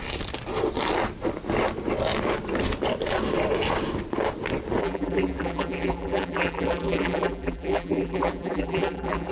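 Close-miked bites and chewing of a sugar-coated, deep-fried Korean corn dog: crisp crunches of the fried batter crust, the loudest about a second in, followed by steady crunchy chewing.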